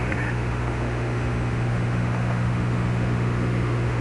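Steady hiss and hum of the Apollo 16 lunar-surface radio voice link between transmissions, an even static with a constant low hum under it.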